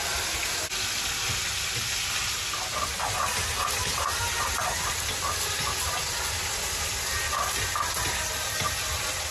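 Stone roller grinding dry-roasted mustard seeds on a flat stone slab (shil-nora): a steady gritty scraping with scattered crackles as the seeds are crushed into powder.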